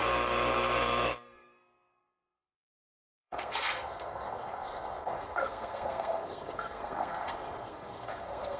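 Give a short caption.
Galvanized sheet-metal nest-box panels being handled, giving scattered light metallic clanks and taps over a steady chorus of crickets.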